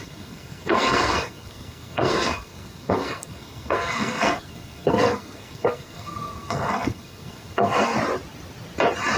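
A shovel scraping manure across the stall floor in repeated strokes, about one a second, each a sharp scrape trailing into a short rasping drag.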